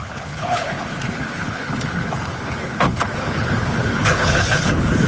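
A car door shuts with a sharp knock about two and a half seconds in, with a second knock just after it, over steady street noise and a car engine running.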